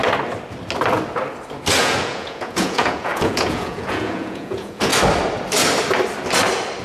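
Foosball play on a Garlando table: irregular sharp clacks and knocks, several a second, as the plastic men strike the ball and the rods knock against the table.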